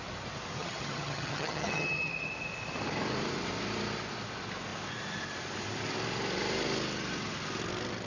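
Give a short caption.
A van driving through an underground parking garage and pulling up, its engine and tyres running steadily.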